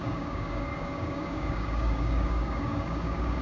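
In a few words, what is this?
room hum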